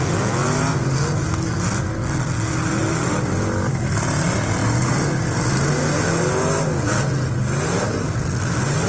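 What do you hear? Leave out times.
Several demolition-derby car engines revving hard at once, their pitch climbing and falling again and again as the cars spin their wheels and drive about. A few sharp bangs stand out among them.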